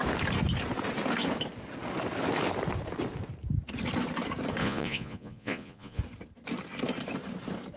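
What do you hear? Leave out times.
Big chunks of ash-wood lump charcoal poured from a sack onto the charcoal grate of a steel kettle grill: a dense clattering rattle of many lumps knocking together and against the metal.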